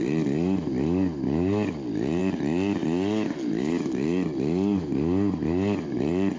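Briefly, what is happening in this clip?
RCGF 26cc two-stroke gasoline engine of a 1.5 m Pitts Special model biplane running as the plane taxis on grass.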